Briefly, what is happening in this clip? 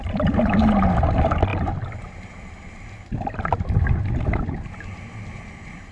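Scuba diver breathing through a regulator underwater.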